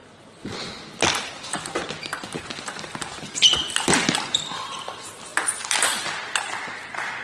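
Celluloid-style table tennis ball struck back and forth in a rally: an irregular series of sharp clicks of ball on rubber paddles and on the table, the loudest about half a second in and again about three and a half seconds in.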